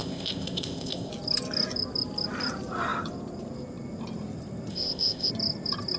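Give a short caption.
An insect chirping in three short bursts of rapid, high-pitched pulses, with a few sharp clicks and rustles of handling between them.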